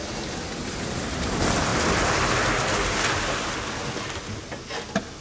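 A car driving across the grass field and coming to a stop: a rushing noise that swells over the first three seconds and then fades, followed by two short knocks near the end.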